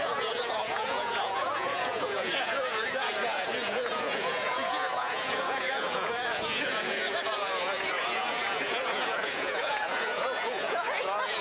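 Crowd of many people talking at once, a steady babble of overlapping voices with no single clear speaker.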